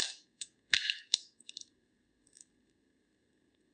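Gold glitter glue being squeezed out of a cut-open mini rubber balloon into a glass bowl: a quick run of sharp clicks and crackles over the first two seconds or so, the loudest two about a second apart, then quiet.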